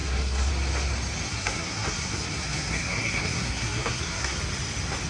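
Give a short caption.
Diesel-hauled passenger train running past, a steady loud rumble with clicks of the wheels over the rails.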